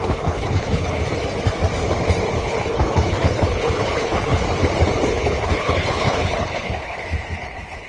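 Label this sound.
passenger train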